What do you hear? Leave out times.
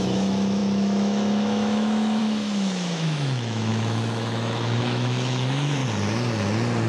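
International Harvester hot farm pulling tractor's turbocharged engine running hard under the sled's load.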